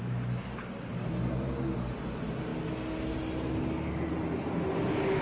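Cars pulling out of a pit garage and driving slowly down a pit lane: a Porsche 911 GT3 RS's flat-six running at low revs, then a second car, a VW Golf GTI, following it. The engine note is steady, rises slightly towards the end and dips again.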